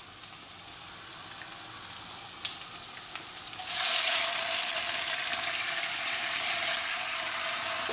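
Garlic and shallot soffritto sizzling quietly in oil in a frying pan. About three and a half seconds in, a splash of pasta cooking water goes into the hot oil and it flares into a loud hiss, then settles into a steady, louder sizzle as it is stirred with a spoon, with a few light clicks.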